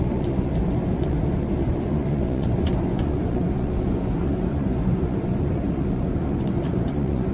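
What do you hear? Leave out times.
Airliner cabin noise.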